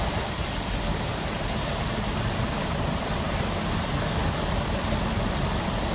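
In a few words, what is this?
bus wash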